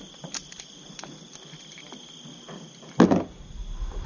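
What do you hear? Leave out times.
Fishing gear and plastic tubs being handled and set down, with scattered knocks and thumps.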